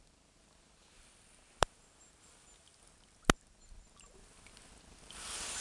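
Two sharp knocks about a second and a half apart, then a brief swell of water splashing and swishing as a hand releases a small trout into the stream.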